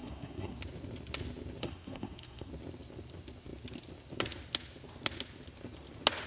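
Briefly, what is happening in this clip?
Fire crackling: irregular sharp pops and snaps over a low, steady rumble of flames.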